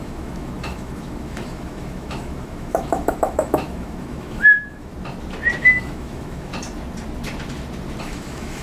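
A person making a quick run of about six kissing clicks, then three short high whistles: one loud whistle about halfway through and two quicker ones just after.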